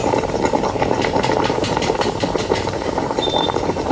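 Tea sizzling and bubbling as it is poured into a red-hot clay kulhad, a dense crackling hiss of tandoori chai boiling up in the heated cup.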